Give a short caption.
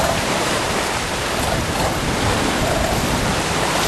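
Wind and sea water rushing past a sailing yacht under way.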